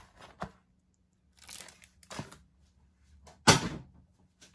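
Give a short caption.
Kitchen food-preparation handling sounds: scattered short rustles, tearing and knocks.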